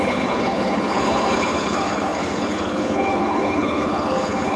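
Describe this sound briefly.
A yellow JR West 115-series electric train, two coupled sets, pulls in alongside the platform and brakes to a stop.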